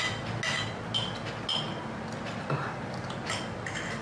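Spoon clinking against a plate while eating: four sharp clinks about half a second apart, then a few fainter taps.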